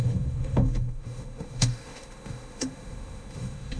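A car's front passenger seat being handled and shifted onto its floor mounts, making a few sharp knocks about a second apart over a low hum.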